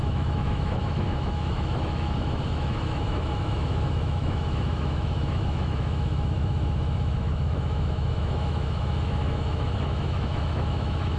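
Harley-Davidson V-twin motorcycle engine running under way, heard from the rider's seat as a steady, deep engine sound with no change in pace.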